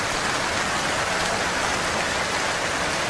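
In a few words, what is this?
rain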